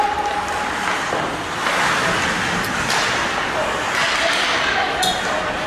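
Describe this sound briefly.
Live ice hockey game sound in a large, mostly empty arena: indistinct shouting voices over echoing rink noise.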